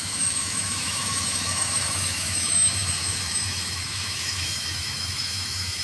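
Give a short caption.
Double-stack container train rolling past: steady rumble and hiss of wheels on rail.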